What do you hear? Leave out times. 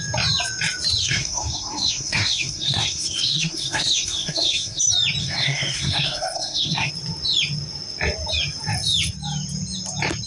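Nestling birds in a moss nest calling.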